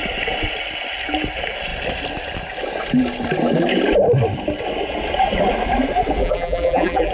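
Underwater sound picked up by an action camera: gurgling, bubbling water and muffled wavering sounds as swimmers dive around it, loudest about four seconds in.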